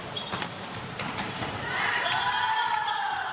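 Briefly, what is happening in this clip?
Indoor volleyball rally: sharp smacks of hands on the ball and of the ball on the wooden floor, short high squeaks of sneakers on the court, and players calling out.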